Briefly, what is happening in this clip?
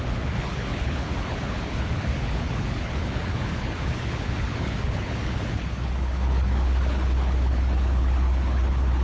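Floodwater rushing through whitewater rapids on the Guadalupe River below a dam spillway release, a steady wash of noise.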